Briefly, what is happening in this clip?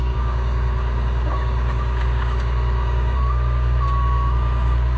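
Utility boom truck's engine running steadily, with a high tone stepping back and forth between two pitches over it, like a backup alarm.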